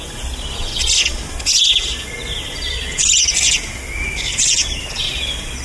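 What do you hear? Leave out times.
House sparrows chirping.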